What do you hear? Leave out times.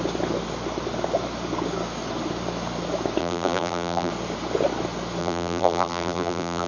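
Water trickling and splashing in a fish tank, with many small splashes as fish snatch pieces of fish fillet at the surface, over a steady low hum.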